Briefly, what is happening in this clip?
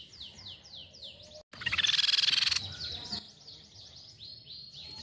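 Crescent-chested babbler (tepus pipi perak) calling.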